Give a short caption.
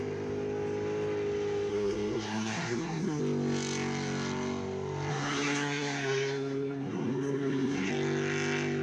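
Jet sprint boat engine running at high revs as the boat races the course.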